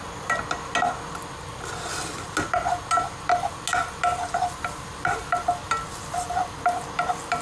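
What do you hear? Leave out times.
Wooden spatula stirring chopped spring onion in a non-stick saucepan, knocking against the pan again and again, each knock with a short ringing tone, over a faint sizzle of frying.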